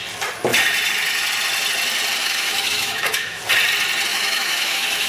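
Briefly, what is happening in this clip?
Lathe tool cutting into a spinning ash bowl blank while roughing out its outside.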